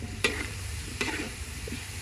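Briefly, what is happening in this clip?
Diced pork and garlic sizzling steadily in a hot wok.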